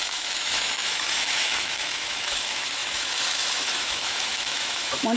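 Sirloin frying in a pan: a steady sizzling hiss with small crackles.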